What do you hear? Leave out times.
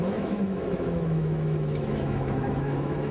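Toyota AE86 Corolla's engine heard from inside the cabin at speed on track.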